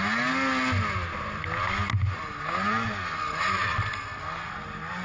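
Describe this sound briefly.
Polaris snowmobile engine revving up and down again and again as the sled is ridden through deep powder snow.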